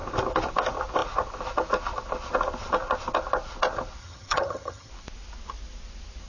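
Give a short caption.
An O.S. 25 model aircraft engine being started.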